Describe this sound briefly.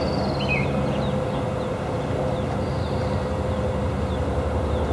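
Steady low drone of a motor boat's engine across open water.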